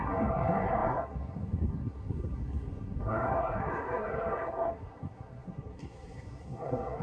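Diesel locomotive horn of an approaching train blowing two long blasts, each a second or more, and starting a third near the end, over a low rumble.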